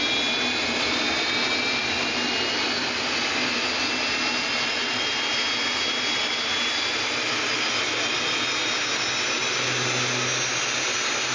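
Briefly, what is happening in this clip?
GTD-350 turboshaft engine from a Mi-2 helicopter running on a test stand.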